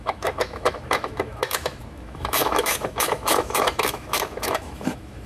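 Plastic air intake housing of a BMW E36 M3 clicking and rattling as it is worked loose and lifted out of the engine bay, with a quick run of sharp clicks that gets busier about halfway through.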